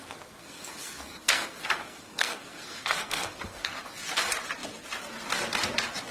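Papers rustling as sheets are handled and turned, with scattered sharp clicks and short rustles coming irregularly over a faint hiss.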